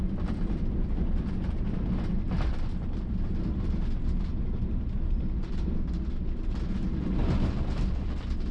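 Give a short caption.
Volvo B11R coach's diesel engine droning steadily under way, with road noise and irregular bouts of rattling as the bus rolls over a rough road surface.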